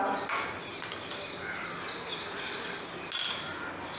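Steel spoon clinking against a glass tumbler as soaked sabja seeds are spooned in. There is a sharp clink about half a second in, another near one second, and a quick cluster of clinks a little past three seconds.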